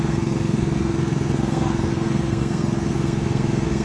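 A motor or engine running steadily with a constant low hum and a fast rumbling flutter.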